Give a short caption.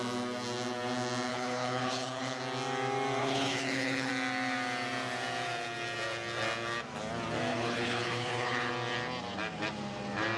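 Several off-road race buggy engines running at once, revving up and dropping back again and again as the buggies accelerate and lift off.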